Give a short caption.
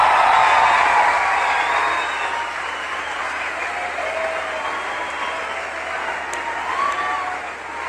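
Large concert crowd giving a standing ovation, applauding and cheering.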